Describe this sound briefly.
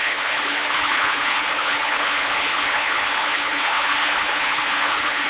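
HobbyZone Super Cub RC plane's electric motor and propeller at constant throttle, heard from the plane's onboard camera: a steady drone that holds one pitch under a loud rushing of air.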